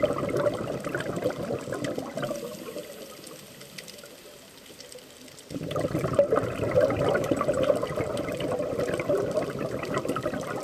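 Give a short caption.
A scuba diver's exhaled breath bubbling out of the regulator, recorded underwater.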